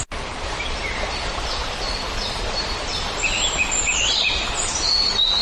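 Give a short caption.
Rainforest ambience: many birds chirping and trilling over a steady hiss.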